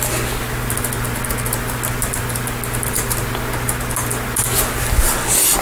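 Typing on a computer keyboard: scattered, irregular key clicks. A short, louder swish comes about five seconds in.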